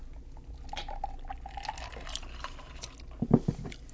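Close-miked gulping and swallowing of a drink from a glass, with a few heavier swallows about three and a half seconds in.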